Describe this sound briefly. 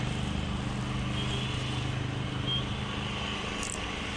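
Vehicle engines running at a hairpin bend.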